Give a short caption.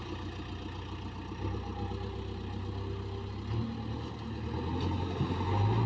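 JCB 3DX backhoe loader's diesel engine running under load as the machine works itself through and out of river water.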